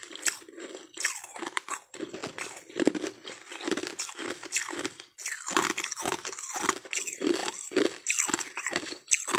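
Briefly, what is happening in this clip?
Crushed ice being bitten and chewed.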